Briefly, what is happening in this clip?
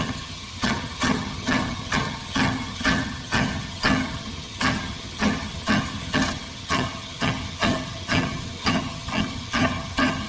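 Kitchen knife chopping fresh green herbs on a wooden cutting board.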